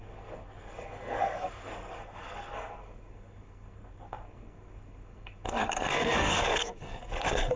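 A low steady hum, then about five and a half seconds in, loud rustling and scraping from things being handled close to the microphone, with a couple of sharp knocks near the end.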